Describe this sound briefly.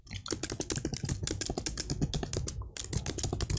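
Fast typing on a computer keyboard.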